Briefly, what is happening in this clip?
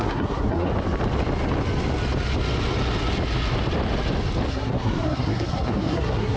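Motorcycle engine running steadily while riding on the road, with wind rushing over the bike-mounted microphone.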